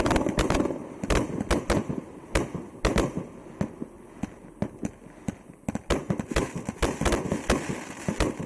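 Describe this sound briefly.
A 100-shot consumer fireworks cake with 1.2-inch tubes firing shot after shot: a rapid, continuous string of launches and bursting bangs, with a few short falling whistles now and then.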